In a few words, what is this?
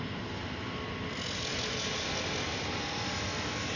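factory machinery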